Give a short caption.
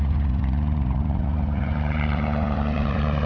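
Helicopter flying low overhead, a steady rotor chop throughout.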